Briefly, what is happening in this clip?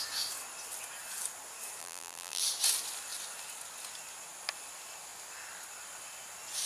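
Rural outdoor ambience.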